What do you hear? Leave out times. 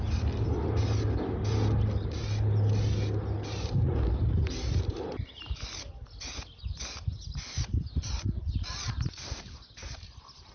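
Aerosol spray paint can hissing.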